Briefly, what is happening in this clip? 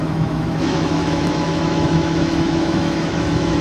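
Boat motor running steadily with an even low hum.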